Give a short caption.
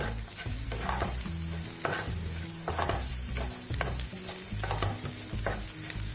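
Chopped garlic, dried red chillies and curry leaves sizzling in hot oil in a nonstick frying pan, with a wooden spatula scraping and knocking against the pan in repeated stirring strokes.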